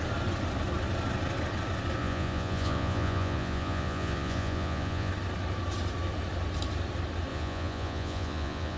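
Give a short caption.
A KAI CC 203 diesel-electric locomotive's V8 diesel engine running while standing, with a thin whine sliding slowly down in pitch as the engine eases down after the engine test. The overall sound fades gradually, with sharp ticks now and then.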